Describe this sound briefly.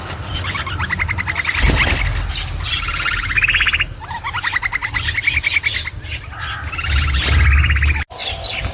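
Nestlings begging with rapid, buzzy chirping calls in repeated short bursts.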